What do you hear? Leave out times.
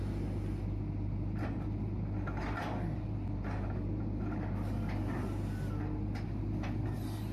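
Long-reach excavator's diesel engine running steadily under load, with its hydraulics working the boom, and short bursts of scraping and sloshing at irregular intervals as the bucket digs and lifts wet mud from the drain.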